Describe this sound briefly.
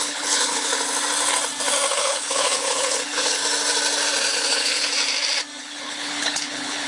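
Vertical band saw running and cutting a curve through a thick pine board, a steady rasping saw noise over a constant motor hum.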